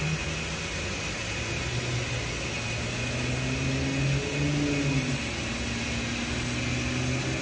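A steady engine hum with a low drone that shifts in pitch about halfway through.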